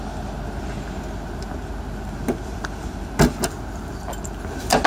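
Key being turned in and pulled from the frosted door lock of a Polski Fiat 126p: a few small clicks and key jingles, then two loud clacks in quick succession near the end.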